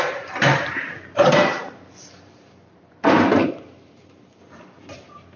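Handling noises: clunks and rustles as a plastic bucket of ramen flour mix is carried to a noodle machine's mixer. There is a sudden knock about three and a half seconds in, and it goes quiet after that.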